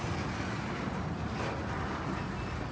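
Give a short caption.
Freight train tank cars rolling slowly past on steel rails.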